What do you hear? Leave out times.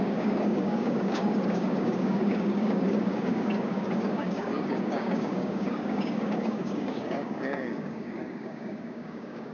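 Taipingshan's small yellow narrow-gauge forest train (the Bong Bong train) approaching, passing close and moving away.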